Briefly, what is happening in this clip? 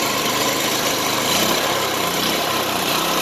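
Briggs & Stratton Vanguard 7.5 HP engine on a reel mower, running steadily.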